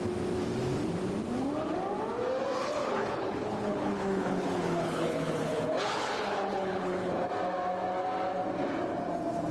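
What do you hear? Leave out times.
Ferrari 458 Speciale's 4.5-litre V8 through an aftermarket Fi exhaust, revving hard as the car pulls through a covered concrete roadway.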